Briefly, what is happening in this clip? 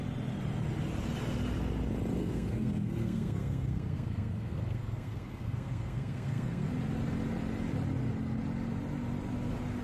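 Motorcycle engine running under the rider, its pitch rising and falling again and again as the throttle is opened and closed, over a steady low wind rumble.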